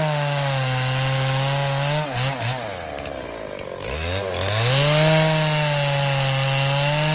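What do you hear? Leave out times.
Old Dolmar two-stroke chainsaw bucking an elm log.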